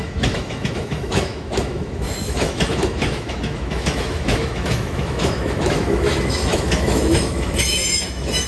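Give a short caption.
Train rolling past on jointed track.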